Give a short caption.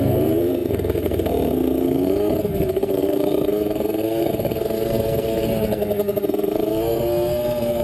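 Dirt bike engine running while being ridden, its pitch rising and falling with the throttle.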